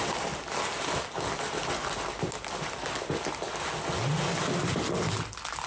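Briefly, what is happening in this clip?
Clear plastic bags full of Lego pieces crinkling and rustling as they are handled, with a few sharper, louder crinkles spread through.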